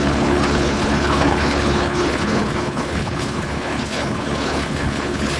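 Sailing boat's auxiliary motor running steadily at low speed, a constant droning hum, with wind on the microphone and water rushing past the hull.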